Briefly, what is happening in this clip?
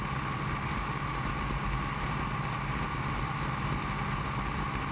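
Open-cockpit biplane's piston engine running steadily in cruising flight, with wind noise rushing past the open cockpit.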